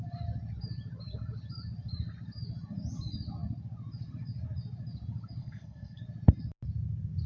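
Small birds chirping in quick repeated notes over a low steady rumble, with one sharp click about six and a half seconds in and a brief dropout just after.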